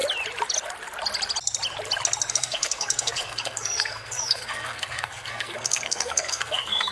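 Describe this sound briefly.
Small songbirds giving a rapid string of sharp chirps, short trills and falling whistles, one after another with short gaps, over a steady rush of flowing water.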